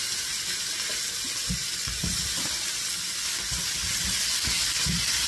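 Vegetables stir-frying in a hot frying pan: a steady sizzle, with a wooden spatula knocking against the pan now and then as zucchini slices go in and are stirred through. The sizzle grows louder about four and a half seconds in.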